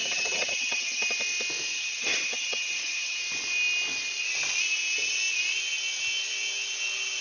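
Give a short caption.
Phoenix 3-channel mini RC helicopter in flight: its small electric motors and spinning rotors give a high, steady whine that wavers slightly in pitch as the throttle changes.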